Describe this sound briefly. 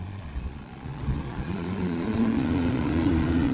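Rear-loader garbage truck idling steadily, with knocks and clatter a few times as bins and trash are tipped into the hopper.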